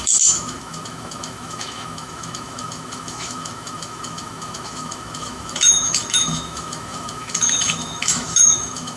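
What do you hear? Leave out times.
Service bell on the floor being pressed by a dog.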